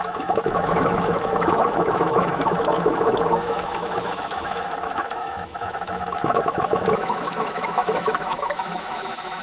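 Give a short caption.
Underwater ambience: a steady muffled hum of water with several louder gushing, bubbling swells.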